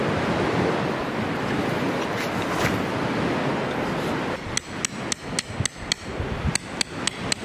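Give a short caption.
A tent peg being hammered into the ground.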